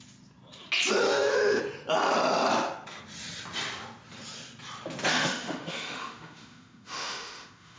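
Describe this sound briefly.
A man's loud strained grunts and forceful breaths during the last reps of heavy dumbbell hammer curls.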